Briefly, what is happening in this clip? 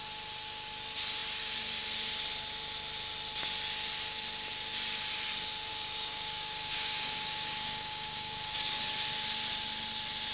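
Steady hiss of a paint-spraying robot's spray gun atomising paint.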